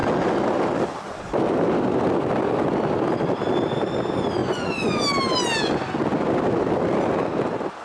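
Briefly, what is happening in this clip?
UK emergency vehicle sirens sweep up and down in pitch, at times two crossing each other, over loud road traffic noise.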